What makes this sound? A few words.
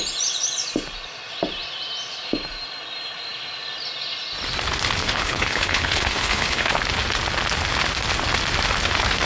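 wood fire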